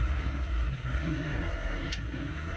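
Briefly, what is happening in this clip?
Banger racing car's engine heard from inside its stripped-out cabin, running at low to moderate revs, its pitch rising and falling several times as the driver eases on and off the throttle.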